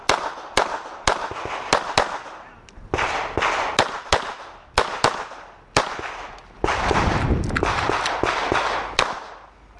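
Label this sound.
pistol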